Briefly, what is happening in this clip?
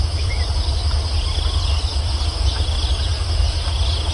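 Steady high-pitched insect trill, crickets or similar field insects, with a few faint short chirps over it and a low steady rumble underneath.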